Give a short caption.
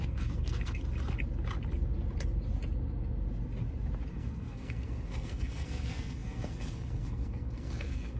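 A person biting into and chewing a saucy fried chicken sandwich close to the microphone: many small wet mouth clicks and crunches throughout, over a steady low rumble.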